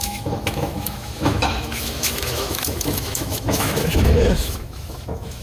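Light clicks and knocks of plastic and metal as the port injectors and fuel rail are pushed back down into the intake runners, with one loud, low thump about three and a half seconds in.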